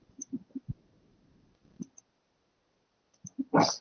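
A few faint, scattered computer-mouse clicks, with one short, louder noise near the end.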